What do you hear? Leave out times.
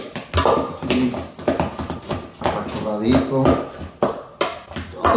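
A metal utensil clicking and scraping against a stainless steel bowl in many quick, irregular taps while mashing and mixing avocado into guacamole. A man's voice can be heard over it in several stretches.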